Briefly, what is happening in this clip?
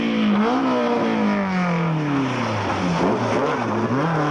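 Rally car engine revving hard, its pitch climbing and dropping again and again as the car accelerates, shifts and slows for corners.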